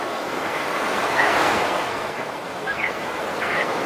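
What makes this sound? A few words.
ocean waves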